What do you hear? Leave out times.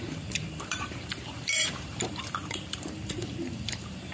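A cat eating cooked shrimp from a plate: irregular sharp clicks and crunches of chewing shell and of the plate clinking as it eats.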